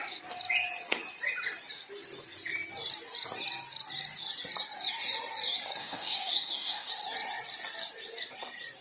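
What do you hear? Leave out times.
A chorus of insects, a shrill rapidly pulsing band high in pitch, with scattered bird chirps lower down.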